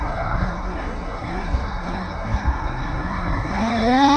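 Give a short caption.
Electric RC race car's motor whining, its pitch wavering up and down with the throttle.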